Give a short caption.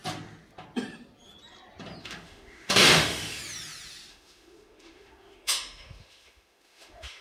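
Corded electric screwdriver driving screws through a ceiling board into the steel frame.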